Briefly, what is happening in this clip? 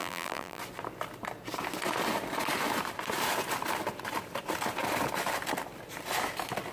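A bag of chocolate cake mix crinkling and rustling as the powder is shaken out of it into a mesh sieve, with irregular small clicks and crackles.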